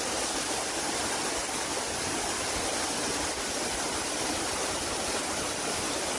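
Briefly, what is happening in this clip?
Fast-flowing creek of white water rushing past, a steady noise.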